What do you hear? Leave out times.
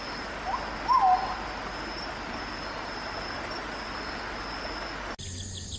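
Spliced stretches of forest ambience. First, birds chirping over a steady high insect drone.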